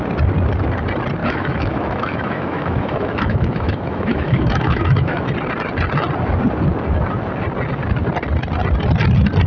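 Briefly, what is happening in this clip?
Wind buffeting the microphone on a moving motorcycle, a steady rushing noise that swells now and then, with the bike's engine and road noise running under it.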